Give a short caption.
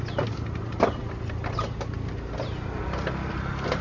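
Distant jet airliner's engines at a low, steady hum as it moves on the runway, with frequent short sharp clicks and a few quick falling chirps over it.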